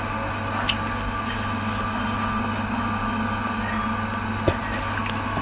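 Soft wet squelching of hands working clay on a spinning potter's wheel, over a steady low hum; one sharp click about three-quarters of the way through.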